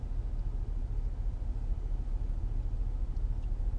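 Steady low rumble of a 2016 GMC Yukon Denali's 6.2-litre V8 idling, heard from inside the cabin.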